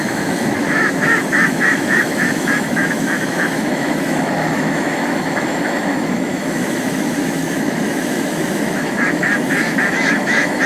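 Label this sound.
goose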